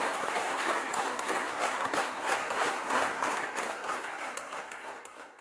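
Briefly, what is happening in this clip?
A roomful of people clapping in applause.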